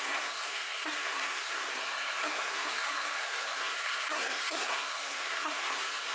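Mixed vegetables sizzling in hot mustard oil and spice paste in a non-stick kadai over a high flame, stirred with a slotted spatula. The spatula clicks and scrapes against the pan a few times over the steady sizzle.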